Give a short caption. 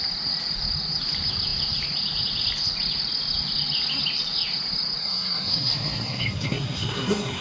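Mountain meadow ambience.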